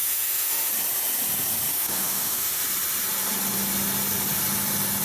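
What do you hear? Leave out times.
Tool-post grinder on a lathe grinding the steel bore of a drive-shaft yoke: a steady, high hiss of the abrasive wheel on metal, with a few sudden shifts in level.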